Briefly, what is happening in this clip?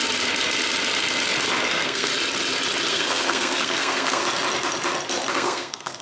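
Dozens of small plastic balls rolling and clattering down wooden marble-run tracks and through the wooden Cuboro blocks, a loud continuous rattle.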